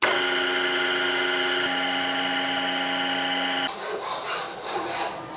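A manual drill-milling machine's motor and gearhead start abruptly and run with a steady multi-tone hum, the tone shifting partway through. About three and a half seconds in this gives way to irregular rustling and rubbing of a plastic-wrapped coffee sachet being handled over a glass.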